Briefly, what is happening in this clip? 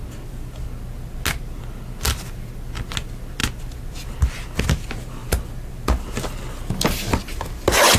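Trading cards and a cardboard box being handled: scattered light clicks and taps.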